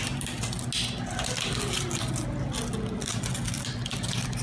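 Hands handling a foam cone and fitting a rubber band onto it: a run of small irregular clicks and rustles over a steady low hum.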